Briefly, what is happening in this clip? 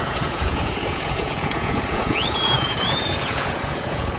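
Small boat under way at sea: a steady low motor and water rumble with wind buffeting the microphone.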